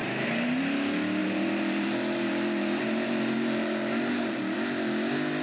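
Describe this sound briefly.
Multi-engine modified pulling tractor's supercharged engines at full throttle under load.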